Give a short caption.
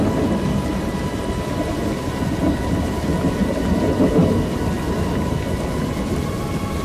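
Tornado storm wind and heavy rain buffeting the microphone in a deep, rumbling roar.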